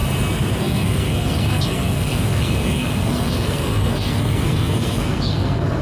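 Scattered short bird chirps, roughly one a second and irregular, over a steady low background rumble.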